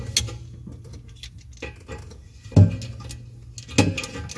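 Small metal-on-metal scraping and clicking as a tube cutter's fold-out deburring blade is worked around the cut end of a copper pipe, with a few sharper knocks at the start, about three seconds in and again a second later.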